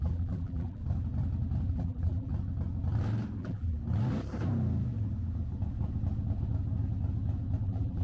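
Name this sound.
motorcycle engine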